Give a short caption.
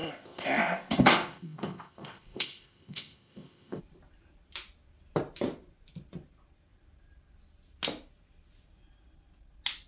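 Mahjong tiles clacking as players discard onto the table and handle their tiles.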